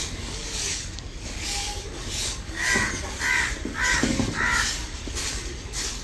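A crow cawing four times in quick succession, about two and a half seconds in. Behind it, the soft, repeated swishes of a short grass broom sweeping a dirt yard.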